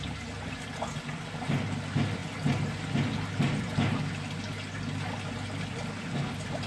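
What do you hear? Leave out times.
Water trickling steadily into a shallow crab tank over a low steady hum.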